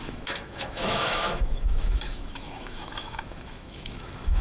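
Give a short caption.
Metal tongs clicking and scraping against the smoker's steel grates and the meat tray as pieces of pork are picked up and laid on the grates: scattered sharp clicks and knocks.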